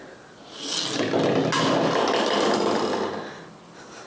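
Plastic ball rolling along a wooden tabletop, starting about a second in, then knocking against toy plastic bowling pins with light clattering knocks. It is a weak roll that topples one pin.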